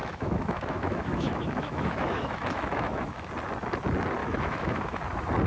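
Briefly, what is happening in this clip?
Cold wind buffeting the microphone in gusts over ocean surf on an open sandy beach.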